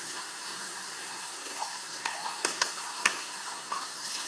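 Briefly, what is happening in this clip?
Bathroom tap running steadily into a sink while teeth are brushed.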